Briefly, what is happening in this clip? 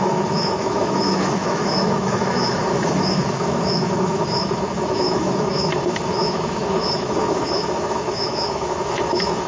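Wild insects singing.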